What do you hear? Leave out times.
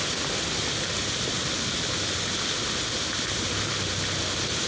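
Steady soft outdoor hiss.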